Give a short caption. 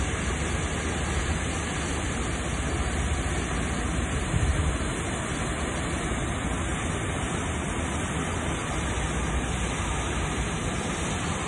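Steady rushing of water gushing from a dislodged, leaking pipe.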